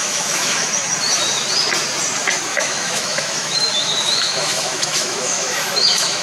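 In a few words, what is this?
ambience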